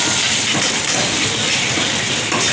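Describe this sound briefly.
Fish pieces deep-frying in a wide, shallow karahi of hot oil: a steady sizzle dotted with sharp crackles.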